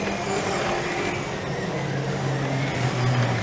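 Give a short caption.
Several 1/24-scale slot cars' electric motors whining as they lap the track, the pitch repeatedly rising and falling as the cars speed up and slow down.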